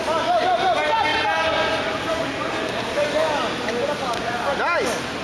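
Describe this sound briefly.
Men shouting instructions and encouragement to wrestlers during a bout, voices overlapping in a gym.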